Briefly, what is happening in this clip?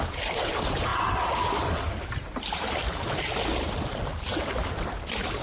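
Wind buffeting the microphone and choppy, whitecapped lake water splashing against a canoe paddled into a headwind, with a few louder splashes now and then.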